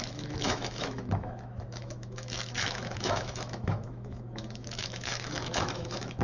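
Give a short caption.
Hockey trading cards being handled.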